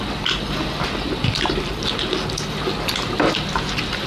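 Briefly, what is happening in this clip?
Close-up eating sounds of two people eating rice and chicken leg pieces with their hands: chewing and biting, with many short, sharp mouth clicks and smacks.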